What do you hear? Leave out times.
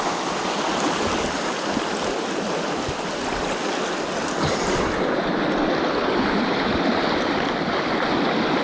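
Steady rushing of a river rapid's whitewater, with a few soft low thumps underneath.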